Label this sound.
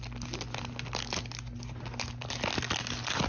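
plastic sleeve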